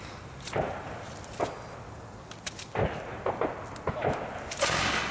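Compressed-air lemon launcher firing once about four and a half seconds in: a sharp bang with a short decaying tail. Several lighter knocks come before it.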